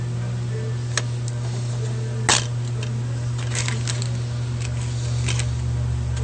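Plastic DVD case opening: one sharp, loud snap about two seconds in as the case clicks open, with a few lighter clicks of plastic being handled, over a steady low hum.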